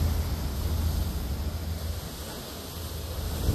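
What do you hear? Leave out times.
Wind buffeting the microphone on a moving boat, over the rush of choppy water; the gusts come and go.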